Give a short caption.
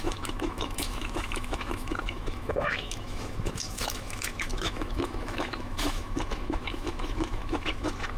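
Close-miked eating of shrimp: crunching and chewing, the shells cracking between the teeth in dense, irregular clicks.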